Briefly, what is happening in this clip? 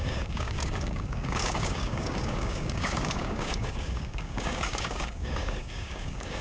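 Canyon Sender downhill mountain bike descending a dirt trail at race speed: constant wind rush on the microphone and tyre rumble, with a continual rattle of knocks and clicks from the bike over bumps and roots.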